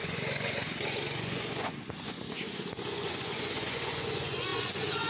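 Small petrol engine of an off-road go-kart running under throttle as the kart drives over dirt, a steady loud engine noise with a wavering higher pitch near the end.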